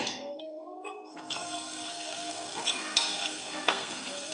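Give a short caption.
Chopped onions sizzling in hot oil in a steel pot while being stirred with a spoon, which clicks and scrapes against the pot.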